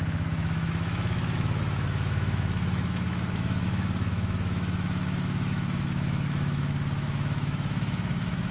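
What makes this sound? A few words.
tractor engine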